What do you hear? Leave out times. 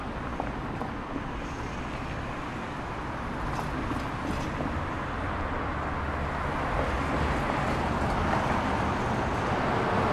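City street traffic.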